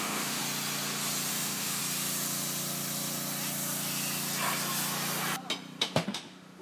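Pressure washer running: a steady hiss of spray over a steady low hum, cutting off abruptly near five and a half seconds in. A few sharp knocks follow.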